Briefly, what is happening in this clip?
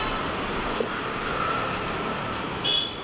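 Steady street traffic noise from passing vehicles.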